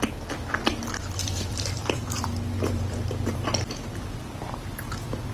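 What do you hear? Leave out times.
Close-up eating sounds.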